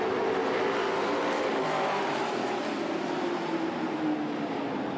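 Race trucks' engines running hard on a dirt oval, several engine notes overlapping and sliding slowly lower in pitch as the trucks pass by.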